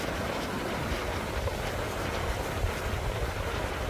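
Wind buffeting the microphone in a steady, gusting rumble, over the hiss of surf breaking on the shore.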